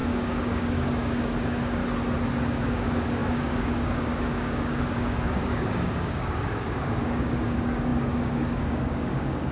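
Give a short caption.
Spray paint booth's ventilation running.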